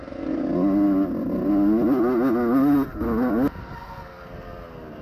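Honda CR125R two-stroke single-cylinder motocross engine revving hard under throttle, its pitch rising and falling, then the throttle shut off abruptly about three and a half seconds in, dropping to a quieter, lower run.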